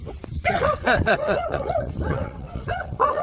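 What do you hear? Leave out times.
Six-month-old Taiwan dog (Formosan mountain dog) barking repeatedly in quick succession, an alert bark at an approaching stranger.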